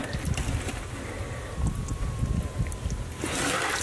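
A plastic bucket scooping water and soaked charcoal out of a barrel. It is quiet at first, then there is a brief splash of water near the end as the bucket is lifted.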